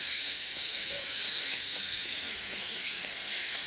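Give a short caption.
Steady high-pitched insect chorus, typical of cicadas in summer woodland, swelling and fading a little in strength.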